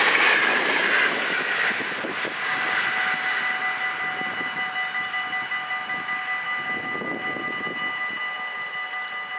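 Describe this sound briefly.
Dutch level-crossing warning bells ringing steadily while an NS DM '90 diesel multiple unit approaches and passes.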